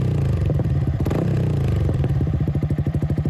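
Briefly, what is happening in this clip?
Yamaha R15 V3's single-cylinder engine running through a Pavta Adventure twin-outlet aftermarket exhaust.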